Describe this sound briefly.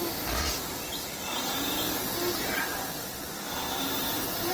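Concept2 air rowing machine's fan flywheel whooshing as it is rowed, swelling and easing with each stroke.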